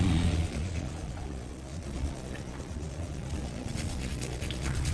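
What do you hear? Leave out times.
Pen scratching faintly on paper as lines of a drawing are traced, over a low steady hum.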